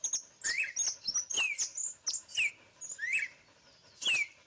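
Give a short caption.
Several caged songbirds kept as decoy callers singing and chirping together.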